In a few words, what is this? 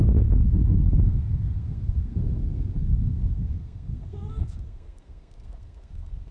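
car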